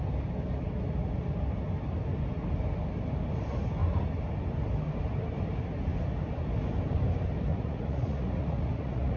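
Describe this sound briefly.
Toronto subway train heard from inside the car, running with a steady heavy rumble as it comes into a station.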